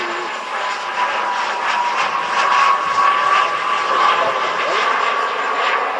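Four JetsMunt 166 model turbine jet engines on a large RC Airbus A380 model in flight, heard as a steady whine over a hiss. The sound grows louder to a peak about halfway through as the model passes overhead.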